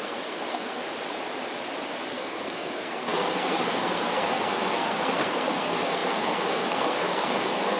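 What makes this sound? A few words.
waterfall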